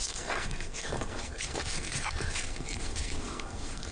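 Irregular sharp crackles and crunching steps, with a few short squeaks, as someone moves at the shallow edge of a lake and works a reed stem in the water around a fish.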